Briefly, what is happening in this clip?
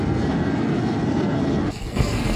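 Mi-8-type military transport helicopters hovering, a loud steady rotor and turbine din.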